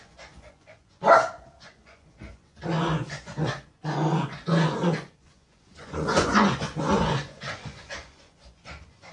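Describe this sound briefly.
Small curly-coated dog barking and growling in short, irregular bursts, guarding a pregnant woman against a man reaching for her.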